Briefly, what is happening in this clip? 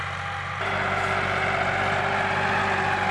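Massey Ferguson 260 tractor's diesel engine running steadily under load while it pulls a tillage implement through the soil.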